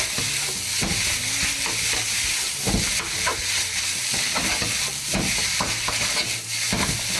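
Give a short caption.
Egg fried rice sizzling in a hot oiled nonstick pan while a wooden spatula stirs and tosses it, with frequent short scrapes and knocks of the spatula against the pan over a steady sizzle.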